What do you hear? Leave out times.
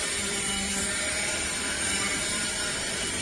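Cardboard stencil glued to a painted cotton T-shirt being scratched at and peeled off by fingers.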